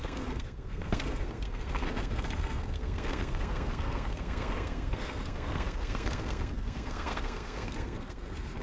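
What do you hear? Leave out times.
Mountain bike riding fast down a dirt and gravel trail: tyre noise and gravel crunch, with frequent knocks and rattles from the bike over bumps, under a heavy low wind rumble on the action camera's microphone.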